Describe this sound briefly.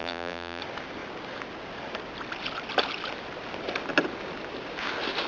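Water sloshing against a fishing kayak's hull and gear knocking as a hooked fish is brought alongside and landed, with a few sharp clicks and knocks.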